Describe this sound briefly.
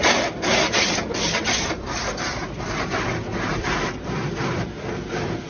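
Soft-cloth tunnel car wash heard from inside the car: cloth wash strips scrub over the body and water sprays on it, under a steady low rumble.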